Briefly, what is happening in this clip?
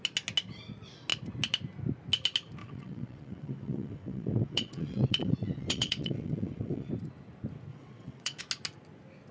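Wooden mallet striking a steel chisel cutting into the trunk wood of a mini banyan (ficus) bonsai.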